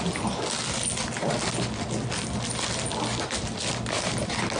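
A Pomeranian rummaging with its nose through the fleece strips of a snuffle mat: soft rustling and scattered small irregular clicks.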